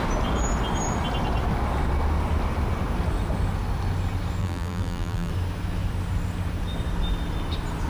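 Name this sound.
road traffic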